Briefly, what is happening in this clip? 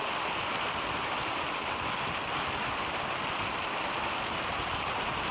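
Ice pellets (sleet) falling steadily onto a concrete walkway and driveway: a dense, even hiss of countless tiny impacts.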